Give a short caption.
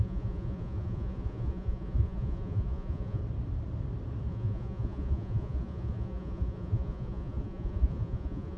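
Steady road noise inside a car cruising at highway speed: a low tyre and engine rumble with a fainter hiss above it.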